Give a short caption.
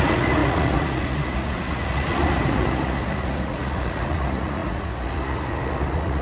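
Boeing C-17 Globemaster III's four Pratt & Whitney F117 turbofans at take-off power. The noise grows louder as the jet rolls down the runway, lifts off and climbs out, with a high whine that slowly falls in pitch over a deep rumble.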